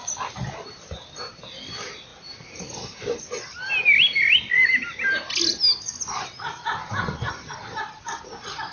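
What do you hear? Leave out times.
Two dogs play-fighting, making intermittent dog vocalizations in several bursts.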